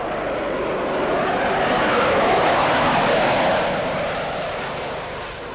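Jet aircraft flying past, its engine noise swelling to a peak about two and a half seconds in and then fading away.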